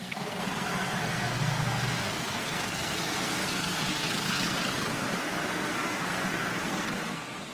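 Automatic car wash equipment working over the car, heard from inside the cabin: a rushing noise that swells about half a second in, holds, and fades near the end, over a faint low hum.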